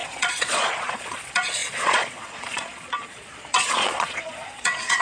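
Steel spatula stirring chicken and potato curry in a large metal karahi: scraping strokes over a steady sizzle, with about five sharp metal clanks against the pan.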